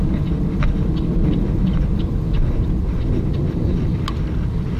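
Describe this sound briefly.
Wind buffeting the camera microphone.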